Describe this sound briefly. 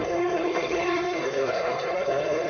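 Steam chime whistle of a 1920 Alco 2-6-0 Mogul steam locomotive sounding a chord of several notes in the grade-crossing pattern: long, long, short, long.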